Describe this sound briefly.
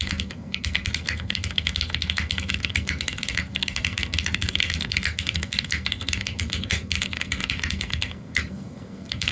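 Fast, continuous typing on a Wind Studio Wind65 custom mechanical keyboard: a dense run of keystrokes.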